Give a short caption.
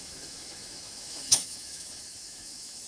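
GWR Manor class 4-6-0 steam locomotive 7820 Dinmore Manor standing in steam with a steady faint hiss.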